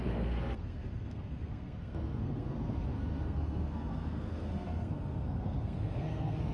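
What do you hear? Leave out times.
Wind buffeting the microphone over a low engine rumble, in a few short outdoor clips cut together, each starting and stopping abruptly.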